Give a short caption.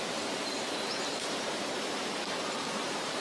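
Steady outdoor ambient hiss, an even wash with no machine sound in it.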